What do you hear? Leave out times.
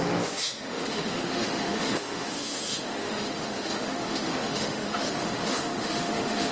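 Belt-driven bobbin-making machinery running with a steady clatter and a constant whine.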